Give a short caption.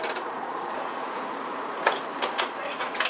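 Cooking utensils knocking and scraping against metal cookware: irregular separate clinks, some with a brief metallic ring.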